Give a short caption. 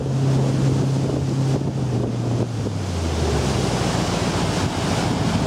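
Motorboat engine running steadily at towing speed, with water rushing past the hull and wind on the microphone.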